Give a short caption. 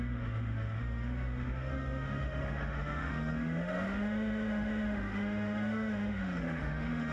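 Superstox stock car engine at racing speed, heard from on board the car.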